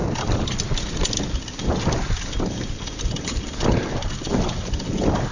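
Mountain bike ridden along a dirt trail, heard on an action camera: a steady low rumble of tyres and air over the microphone, with the bike rattling and knocking irregularly over bumps.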